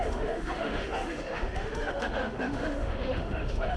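Chatter of several people talking at once, their voices overlapping, with a steady low rumble underneath.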